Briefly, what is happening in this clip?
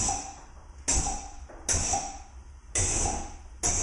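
DMX-controlled propane (LPG) flame generators fired in quick short bursts, giving little pops of flame.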